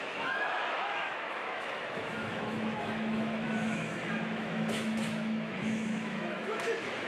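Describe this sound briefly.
Ice hockey arena game sound: a hall full of crowd voices, with sharp clicks and knocks from sticks, puck and boards.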